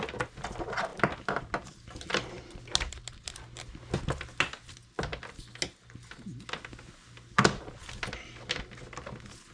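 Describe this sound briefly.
Oscilloscope probe cables and test leads being handled and plugged in.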